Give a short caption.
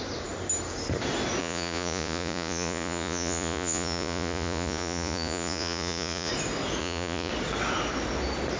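Metal rings of a tree-climbing friction saver knocking as it is hauled up against a branch.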